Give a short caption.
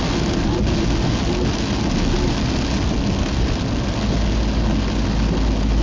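Heavy rain beating on a car's roof and windscreen.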